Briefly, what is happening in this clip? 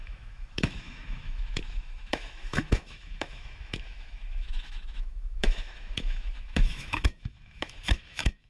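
Fireworks display heard from the firing line: sharp bangs of shells launching and bursting in quick, irregular succession, with crackling between them over a low steady rumble.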